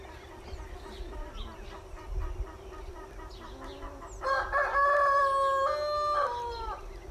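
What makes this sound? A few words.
rooster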